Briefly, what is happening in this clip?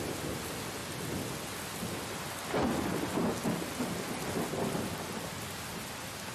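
Steady rain hiss with several low rolls of thunder.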